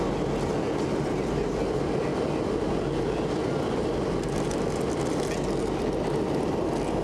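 Steady, loud cabin roar of an MD-88 airliner in flight, the drone of its rear-mounted Pratt & Whitney JT8D turbofans mixed with airflow noise, heard from a passenger seat.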